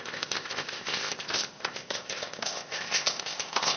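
Plastic packaging of soft-plastic fishing baits being handled: irregular crinkling with many small sharp clicks.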